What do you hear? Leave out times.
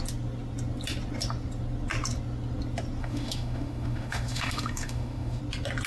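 Thick chocolate rice porridge cooking in a glass pot over a gas flame.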